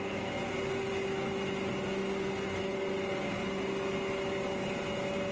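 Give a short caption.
Rice husk grinding machine running under power: a steady, loud motor and grinder hum with several constant tones over the noise of the grinder and its blower, holding one speed throughout.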